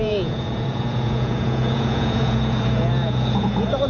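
Steady ride noise from an electric motorcycle on the move: an even rush of wind and road with a thin, constant high whine and a low hum. Two brief snatches of voice come through, near the start and about three seconds in.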